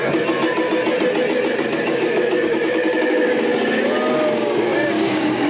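Boat engine running steadily, with people's voices over it.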